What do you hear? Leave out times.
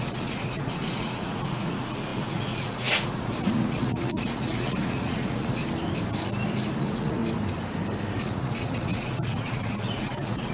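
Aerosol can of foam cleaner hissing as it sprays onto whitewall tire sidewalls, in long bursts with a short break.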